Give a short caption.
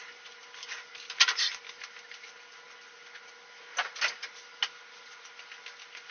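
Light metallic clicking and clattering of hand tools and metal parts being worked on a pickup's bare steel frame, in irregular runs of quick ticks with pauses between.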